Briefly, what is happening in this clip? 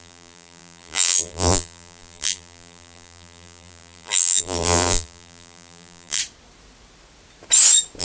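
Empty glass bottle pulse-jet engines fired with fuel alcohol vapour.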